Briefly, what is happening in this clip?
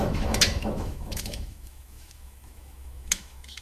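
Ratchet wrench clicking as a brake caliper bolt is run in by hand.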